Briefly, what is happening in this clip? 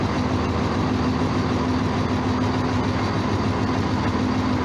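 Chiltern Railways Class 168 diesel multiple unit's engines running steadily at close range.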